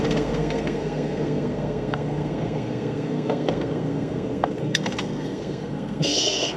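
Steady low rumble of road traffic, with faint scattered light clicks and a brief high-pitched hiss about six seconds in.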